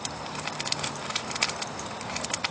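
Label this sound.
screwdriver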